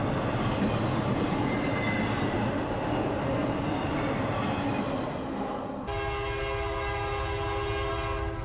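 Intermodal freight cars rolling past with a steady rumble and wheel clatter for the first two-thirds. The sound then changes abruptly to a diesel locomotive horn blowing one long blast of about two and a half seconds from an approaching train, over a low rumble.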